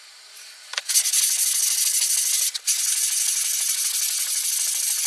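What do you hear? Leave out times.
Cast iron sole of a Stanley Bailey No.5 hand plane being rubbed back and forth on sandpaper to lap it flat.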